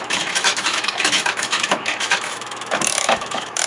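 An irregular run of quick clicks and rattles, with two short hissing bursts near the end.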